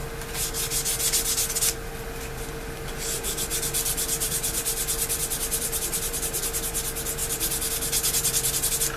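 Sandpaper rubbing a small plastic model-kit part to smooth off the sprue marks, in rapid, even back-and-forth strokes: a short run, then a longer one. A light knock near the end.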